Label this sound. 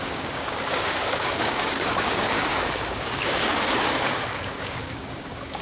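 waves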